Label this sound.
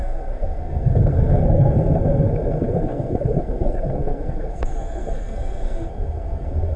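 scuba regulator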